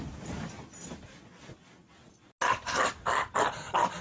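A man's guttural demonic growl imitating a possessed girl. One long rough growl fades away, then after a brief break comes a quick run of about five short harsh snarls.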